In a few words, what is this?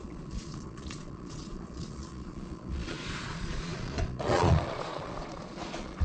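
spice grinder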